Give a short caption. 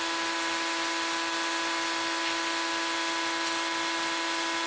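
Steady hiss of compressed air from a gravity-feed paint spray gun spraying paint, with a constant whine under it.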